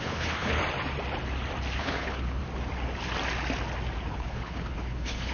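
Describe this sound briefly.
A Wheaten Terrier digging in beach sand with its front paws, a run of quick scratchy scrapes, over small waves washing ashore and wind on the microphone. A low steady hum runs underneath.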